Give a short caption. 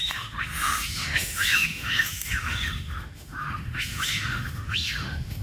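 A troop of long-tailed macaques squeaking and chirping: many short, high calls, a lot of them quickly rising in pitch, overlapping one after another, over a steady low rumble.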